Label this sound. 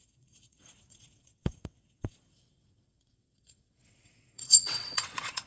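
metal parts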